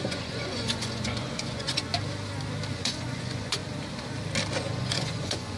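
Honey bees buzzing in a steady low hum around the opened hive, with several sharp clicks and taps from hands working the comb and wooden frame.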